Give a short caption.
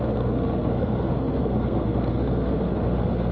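A UL Power UL350i flat-four aircraft engine and propeller droning steadily, heard inside the cockpit of a Zenith CH 750 Cruzer, throttled back for the landing approach.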